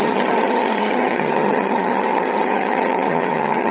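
Steady electric motor hum with a faint constant whine, the hydraulic pump of an FIE UTE-100 universal testing machine running.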